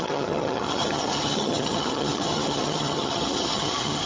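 Steady rushing wind and tyre noise from a road bike ridden at race speed, heard on a camera carried on the bike or rider, with a few sharp clicks.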